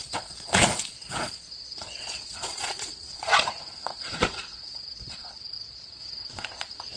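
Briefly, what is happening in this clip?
Crickets chirping in a steady high trill.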